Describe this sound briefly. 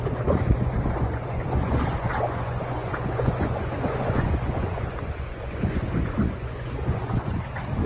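Wind buffeting the microphone, with small wind-driven waves lapping and washing over the shallow tidal shore.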